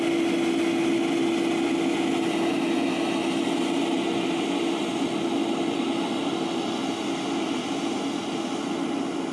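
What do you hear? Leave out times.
Semi-truck diesel engine running with a steady droning hum as the tractor-trailer moves across the lot.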